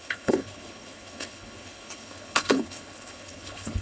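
A few short knocks and clatters of a glass blender jar and plastic syringe being handled while oil is poured and the syringe is set up, over a faint steady low hum.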